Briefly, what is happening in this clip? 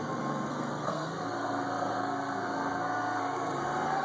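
Argo amphibious ATV's engine running steadily as it drives through water and reeds.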